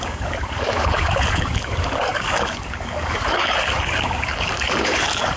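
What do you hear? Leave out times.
Shallow creek water splashing and sloshing as a hand moves through it.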